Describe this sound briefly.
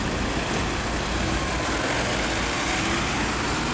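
Busy road traffic passing close by: the engine and tyre noise of vehicles driving past, a steady rumble.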